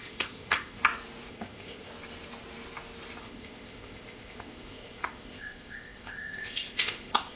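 Small Phillips screwdriver turning tiny screws out of an aluminium heatsink: light metallic clicks in quick clusters, one near the start and another near the end.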